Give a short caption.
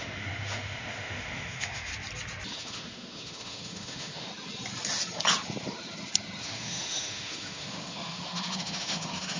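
Hand sanding with folded 180-grit waterproof sandpaper on the puttied bars of an iron window grill: a steady scratchy rubbing, with a few sharp clicks scattered through it.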